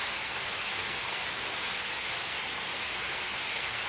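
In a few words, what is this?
water feature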